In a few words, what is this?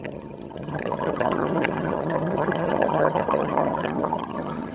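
bubbles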